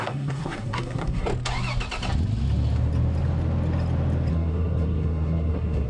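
An engine starts about two seconds in and then runs steadily with a low drone, after a couple of seconds of knocking and clatter.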